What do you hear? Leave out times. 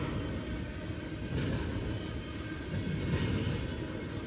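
CSX freight train rolling past.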